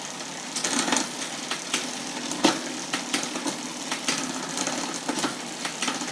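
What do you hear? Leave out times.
Bicycle drivetrain turned on a workstand: the chain running over the rear cassette and derailleur with the rear wheel spinning, a steady whirr broken by sharp clicks.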